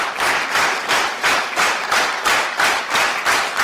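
Audience clapping in unison, a steady rhythm of about three to four claps a second: a rhythmic ovation for a speaker.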